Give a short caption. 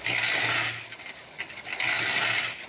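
Small drum concrete mixer running.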